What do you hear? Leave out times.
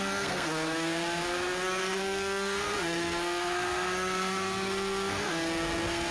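Sport motorcycle engine at racing revs, heard from an onboard camera, with a steady rush of wind and road noise.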